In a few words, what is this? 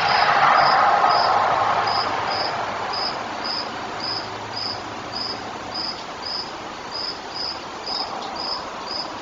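cricket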